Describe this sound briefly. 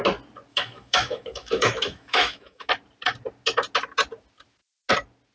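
Clicks, taps and light metallic knocks of a power supply being handled and screwed into a PC case, in irregular clusters.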